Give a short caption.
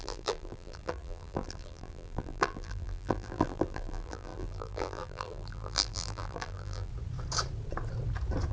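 Close-up chewing of a handful of rice and boiled fish.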